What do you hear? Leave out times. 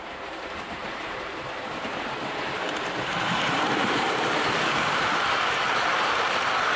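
Model railway train, a small tank locomotive hauling coaches, running past on the layout's track.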